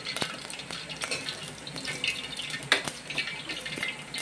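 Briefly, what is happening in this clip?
Cooking oil sizzling and crackling in a steel pot on a gas burner.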